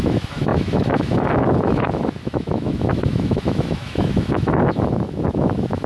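Wind buffeting the microphone in uneven, loud gusts.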